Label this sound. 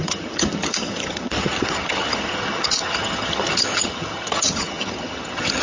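ratchet wrench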